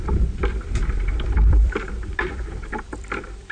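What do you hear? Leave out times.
Handling noise on a paddle ski.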